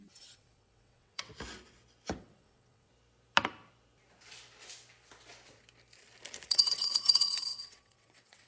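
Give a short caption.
Dry cereal poured into a glass jar in two pours, the pieces clattering against the glass and making it ring. A few single sharp knocks come before the pouring.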